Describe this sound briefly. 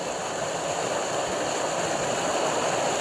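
Mountain stream rushing over rocks and small cascades.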